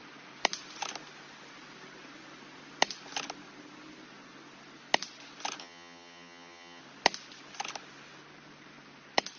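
FX Impact M3 air rifle with the FX Integrated Harmonic Barrel Tuning Shroud firing a five-shot group: five sharp cracks about two seconds apart. Each crack is followed within half a second by a fainter, shorter clatter.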